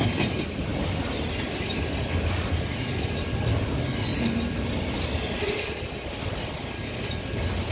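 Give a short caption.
Double-stack intermodal freight train passing close by: the steady rumble of its wheels on the rails, with repeated clicks and clacks as the well cars roll over the track.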